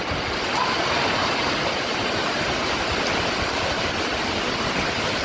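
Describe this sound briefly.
Heavy rain pouring down in a strong windstorm, a steady dense rush of water and wind.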